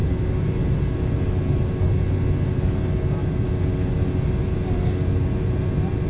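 Steady cabin noise of an Embraer ERJ190 jet in flight: the rushing airflow and constant hum of its two GE CF34-10E turbofan engines, heard from a window seat near the front of the cabin.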